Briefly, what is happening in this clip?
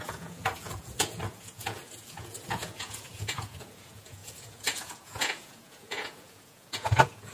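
Irregular clicks, taps and rattles of an insect killer's wire grid cage and plastic housing being handled and taken apart.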